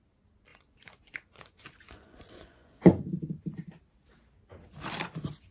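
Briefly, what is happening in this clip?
Scattered knocks, taps and rubbing from hands and a paintbrush working on paper at a table.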